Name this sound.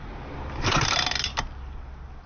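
kickstart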